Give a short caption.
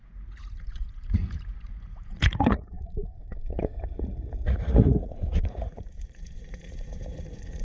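Water sloshing and gurgling, broken by many irregular sharp knocks and splashes.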